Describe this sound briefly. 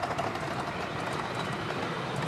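A miniature steam locomotive built as a GCR 8K-class 2-8-0, with its passenger train, approaching from a distance and growing steadily louder.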